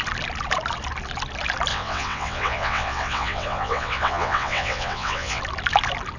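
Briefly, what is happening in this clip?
A small stream of water trickling and splashing over rocks into a shallow pool. It runs steadily, with many small splashes and dribbles.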